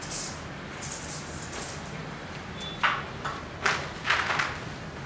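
Plastic packaging and screen material rustling and scraping in a few short bursts, the loudest cluster between about three and four and a half seconds in, as a large framed projection screen is handled on the floor.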